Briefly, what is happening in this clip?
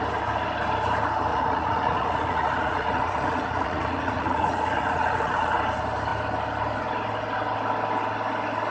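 Skyroad combine harvester running steadily while its unloading auger discharges threshed rice grain onto a heap.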